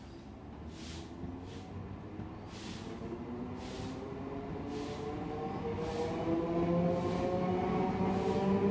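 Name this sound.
electric train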